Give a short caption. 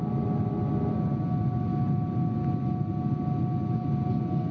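Jet airliner engines heard from inside the cabin in flight: a loud, steady rumble and rush of air, with a high whine on top that shifts slightly in pitch a few times.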